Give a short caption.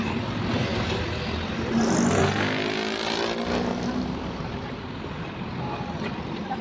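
Diesel truck engine running steadily.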